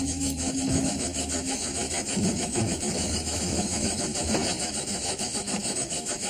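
Rapid, steady rasping strokes of a hand tool worked against the iron bars of a basement window, cutting at them.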